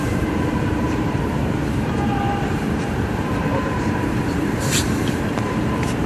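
Steady low rumble of outdoor city background noise, with faint distant voices and a brief hiss about four and a half seconds in.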